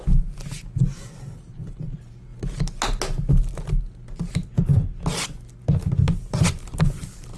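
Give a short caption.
Sealed boxes of trading cards being picked up, set down and stacked on a desk: a run of irregular knocks and taps.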